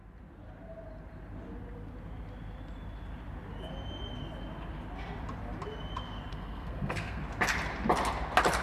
rue Bancel, Lyon, France - Applaudissement de 20h lors du Confinement 2020
Applaudissement de 20h pour encourager les soignants lors du Confinement 2020 lié au Covid-19
France métropolitaine, France, 19 March 2020